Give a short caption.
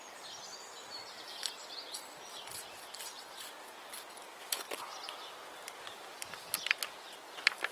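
Hands working gritty, stony soil around seedlings, giving scattered small clicks and scrapes of stones.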